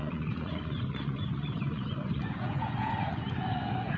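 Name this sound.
rooster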